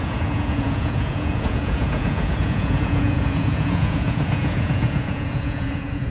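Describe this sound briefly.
Double-stack intermodal container freight train rolling past on steel rails, a steady, loud wheel-and-rail noise.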